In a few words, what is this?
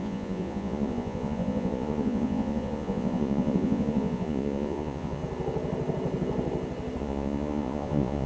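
engine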